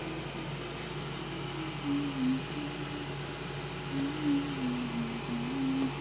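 A soft, slow tune of single held notes, low in pitch and stepping up and down, over a steady background hiss.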